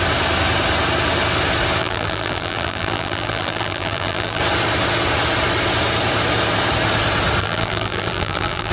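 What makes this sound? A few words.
car engine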